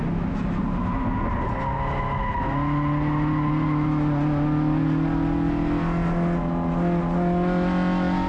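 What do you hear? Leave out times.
Race car engine heard from inside the stripped, roll-caged cabin, accelerating hard.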